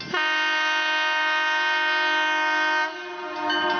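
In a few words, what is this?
locomotive horn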